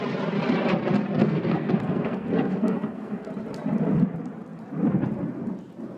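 Thunder rolling in a long rumble over rain, swelling and easing several times, then cut off shortly before the end.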